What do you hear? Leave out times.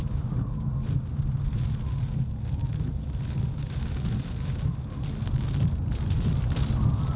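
Heavy rain pelting a moving car, heard from inside the cabin: a dense patter of drops hitting the glass and body over a steady low rumble.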